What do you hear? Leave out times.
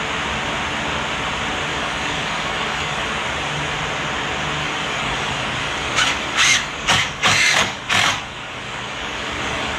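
Power tools working pressure-treated lumber.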